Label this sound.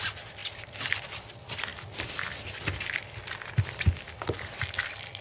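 cat scratching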